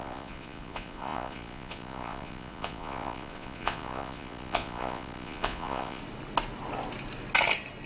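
Metal pizza cutter wheel rolling through fresh pasta sheets on a plastic cutting board, cutting strip after strip at about one stroke a second, each with a light tap of the wheel on the board. Near the end there is a louder clack.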